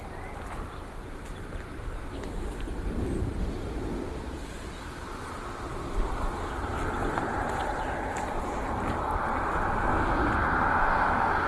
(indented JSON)
{
  "title": "Petershauser Straße, Hohenkammer - At the roadside",
  "date": "2014-05-11 17:07:00",
  "description": "At the roadside, Birdsong, Traffic Sound",
  "latitude": "48.42",
  "longitude": "11.51",
  "altitude": "466",
  "timezone": "Europe/Berlin"
}